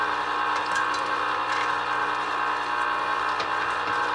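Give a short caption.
Nostalgia electric ice cream maker running, its motor turning the canister in a steady mechanical hum made of several even tones, with a few faint clicks. The batch is in its last minutes of churning.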